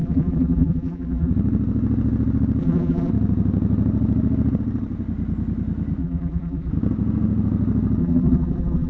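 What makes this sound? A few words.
motorcycle engine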